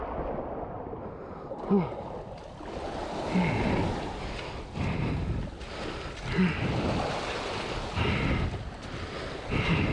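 Sea waves washing and splashing over a rocky shore shelf, with wind buffeting the microphone. The sound drops out completely for a split second near the start.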